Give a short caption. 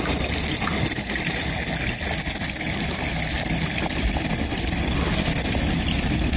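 Vinegar reacting with ice cubes of frozen baking soda and water: faint steady fizzing of carbon dioxide bubbles, with scattered tiny pops as bubbles burst.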